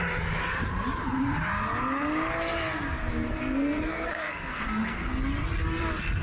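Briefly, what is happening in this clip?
Two drift cars sliding through a corner in tandem, their engines revving up and down several times in long swells while the tyres squeal.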